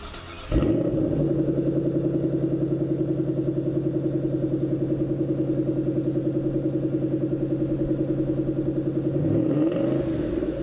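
The supercharged 5.8-litre V8 of a 2014 Ford Mustang Shelby GT500 starting from cold: it catches suddenly about a second in, then settles into a steady cold-start idle with an even, pulsing exhaust beat. Near the end the engine speed dips and picks back up.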